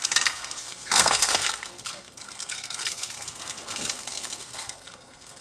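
Canteen clatter of metal bowls and spoons on tables, with a loud crash about a second in. It cuts off suddenly near the end.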